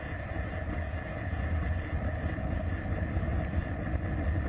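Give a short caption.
Steady rush of wind buffeting a bicycle-mounted GoPro camera's microphone, with road noise, as the bike coasts fast downhill on pavement.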